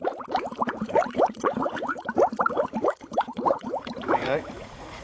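A rapid string of bubbly plops, each a quick rising blip, starting about half a second in and thinning out near the end.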